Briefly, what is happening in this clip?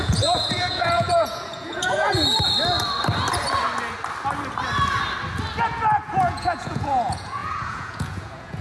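Basketball game in a large gym: a ball bouncing on the hardwood floor and sneakers squeaking, under a steady mix of players' and spectators' voices and calls that echo in the hall.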